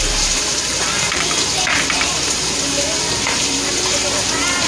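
Diced onions and green bell peppers sizzling as they sauté in a nonstick pot: a steady frying hiss. A few sharp clicks sound over it, the loudest about two seconds in.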